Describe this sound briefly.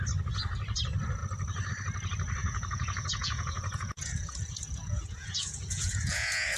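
Crows cawing repeatedly.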